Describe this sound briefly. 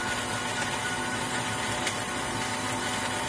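Philips electric mixer grinder running at a steady speed, its motor whining as it grinds fried onion, tomato and spice masala into a paste in the steel jar.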